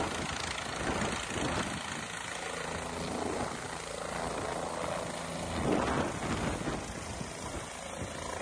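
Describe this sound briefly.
Helicopter turbine engine and rotor running.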